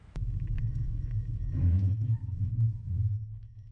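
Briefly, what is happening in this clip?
Loud low rumble of a car driving.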